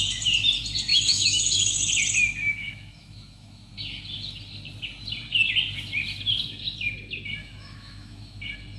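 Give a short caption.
Birds chirping and trilling in quick runs of short calls.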